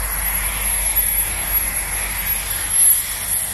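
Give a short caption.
Steam locomotive standing with a steady hiss of steam.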